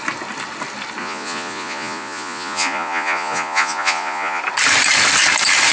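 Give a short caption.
Hot oil with green onions sizzling in a frying pan.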